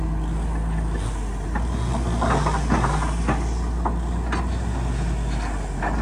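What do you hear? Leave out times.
Excavator's diesel engine running steadily, with scattered knocks and clanks over the drone.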